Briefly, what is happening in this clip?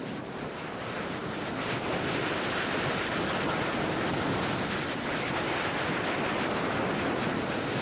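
Ocean surf: waves breaking and washing up a beach.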